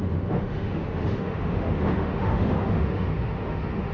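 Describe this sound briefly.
Low rumble of a moving vehicle heard from inside.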